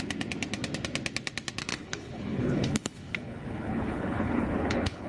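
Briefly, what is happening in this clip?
Bursts of rapid automatic gunfire.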